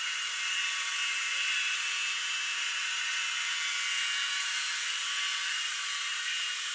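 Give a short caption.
Marble polishing machine running, its rotating polishing head grinding across wet Ziarat white marble slabs.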